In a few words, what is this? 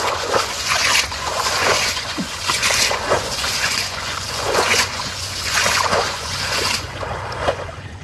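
water splash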